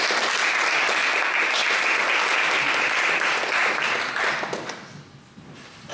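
Audience applauding after a talk, dying away about four and a half seconds in.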